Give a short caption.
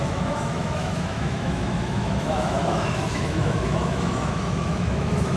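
Vienna U-Bahn line U4 metro train running along open track, a steady low rumble of wheels on rails as it passes and moves away.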